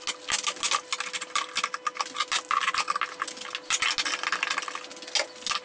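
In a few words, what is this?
bar clamp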